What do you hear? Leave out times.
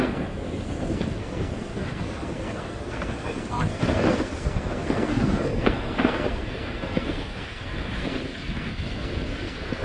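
A snowboard sliding and scraping over packed snow, with wind rushing across the camera's microphone.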